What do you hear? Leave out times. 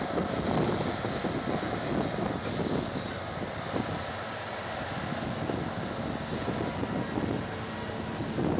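Diesel engines of John Deere and Komatsu tracked hydraulic excavators running as they dig and swing loads of dirt, swelling louder a few times, with wind buffeting the microphone.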